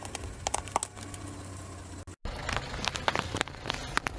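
Objects crushed under a slowly rolling car tyre over a low engine hum: a few snaps at first, then, after an abrupt cut about two and a half seconds in, a dense run of crackles and snaps as plastic cups split under the wheel.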